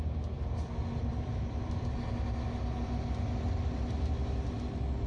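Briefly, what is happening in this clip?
Steady engine and road rumble heard from inside a moving road vehicle, with a few steady engine hums over the low roar.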